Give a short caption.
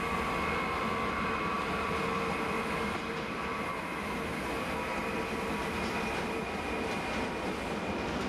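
Intermodal freight train's container flat wagons rolling past on the rails, a steady rumble of wheels on track.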